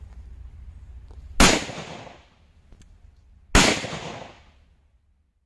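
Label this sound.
pistol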